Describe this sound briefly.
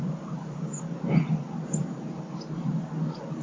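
Small garden birds giving a few thin, very high calls: two brief down-slurred chirps and several sharp short notes.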